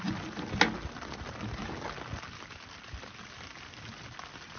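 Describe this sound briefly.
Marinated steak sizzling quietly in a pan on a wood stove, a faint steady crackling hiss, while the meat is cut up in the pan with plastic utensils.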